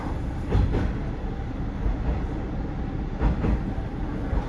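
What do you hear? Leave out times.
Isumi Railway KiHa 350 diesel railcar running along the line, heard from inside the car: a steady diesel engine hum under repeated clacks of the wheels over rail joints.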